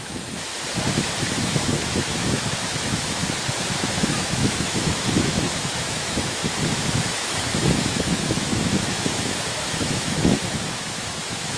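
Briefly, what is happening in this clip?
Waterfall pouring down a rock face onto boulders.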